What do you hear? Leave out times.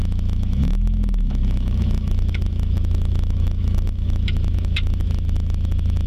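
Vehicle engine running at low speed, heard from inside the cab as a steady low drone.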